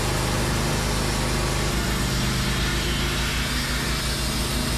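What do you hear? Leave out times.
Wood-Mizer LT15 Wide portable band sawmill cutting a white pine log. The engine runs steadily while the band blade saws through the wood with a dense, hissing rasp.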